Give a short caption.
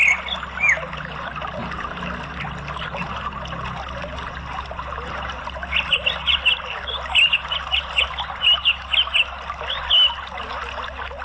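Steady running water, like a stream or small waterfall, over a low hum.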